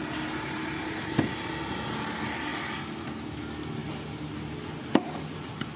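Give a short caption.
A kitchen knife cutting and peeling a hard-skinned pumpkin.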